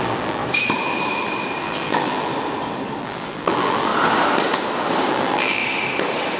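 Tennis ball struck by racket strings and bouncing on an indoor court: several sharp hits heard over a steady hall background.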